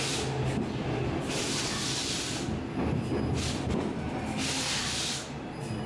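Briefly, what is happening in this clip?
Stockholm Metro C14 car, its traction motors disabled, rumbling into a station and coming to a stand.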